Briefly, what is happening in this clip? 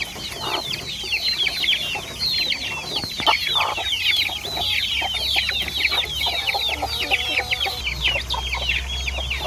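A flock of young Aseel and Erode chicks peeping constantly, many short, high, falling cheeps overlapping one another.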